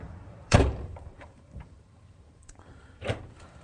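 The hinged panel of a motorhome's emergency egress window is shut with one loud thud about a second in. A softer knock follows near the end as a wooden wardrobe cabinet door is opened.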